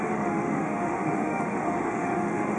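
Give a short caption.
Steady cabin hum of a Boeing 777-200 taxiing, its engines at low taxi power, with a few steady whining tones over the noise.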